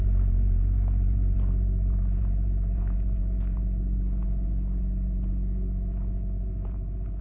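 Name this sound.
generator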